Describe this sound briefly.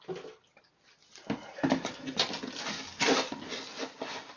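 Scooping clumping cat litter in a plastic litter pan: gritty scraping and rattling in irregular bursts with short pauses between.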